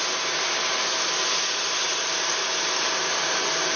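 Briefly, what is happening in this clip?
Milling machine running, a small end mill cutting a slot into a wooden knife-handle block.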